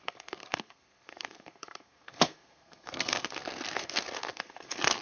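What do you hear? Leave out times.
Clear plastic packaging bag crinkling and crackling in irregular bursts as hands work a figure out of it.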